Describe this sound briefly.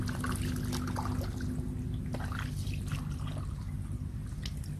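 Hands working through wet mud and shallow water: scattered squelches, small splashes and drips, over a low steady hum.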